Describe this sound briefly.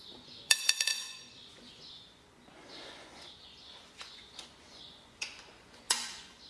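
Sharp metallic clinks with a short ringing as a Torx bit and long steel breaker bar work the cylinder head bolts of a Mitsubishi 4B10 engine.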